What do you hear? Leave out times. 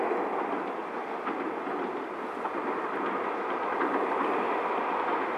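An EP1M electric locomotive and its passenger coaches rolling past.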